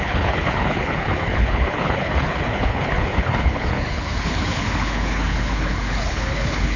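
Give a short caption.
Road traffic and car noise, a steady low rumble.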